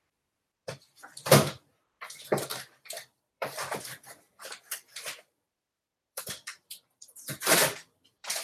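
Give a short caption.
Books and a cardboard box being handled while unpacking: stop-start rustling and knocks.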